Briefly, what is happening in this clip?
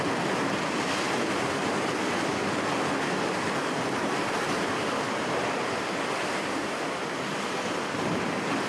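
Sea waves washing against the rocks below, a steady rush of surf, with some wind buffeting the microphone.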